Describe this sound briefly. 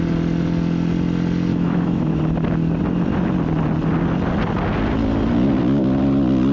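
Dirt bike engine running while riding.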